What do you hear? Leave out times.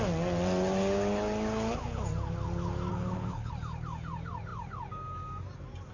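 Street-race cars, including a Subaru Impreza WRX, accelerating hard from a standing start.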